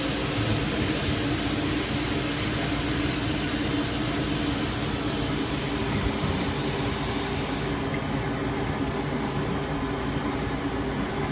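Water running hard from a kitchen tap in a steady hissing rush, shut off abruptly about seven and a half seconds in.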